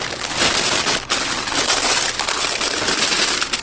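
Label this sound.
plastic bag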